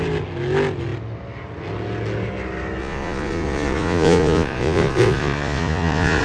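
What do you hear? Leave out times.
Race boat engines running hard at high revs as the boats speed past, the pitch and loudness rising and falling with each pass.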